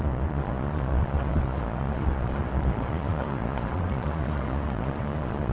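Steady outdoor background noise with faint, scattered clicks as a Phillips screwdriver turns a small screw out of the plastic handle of a car side mirror.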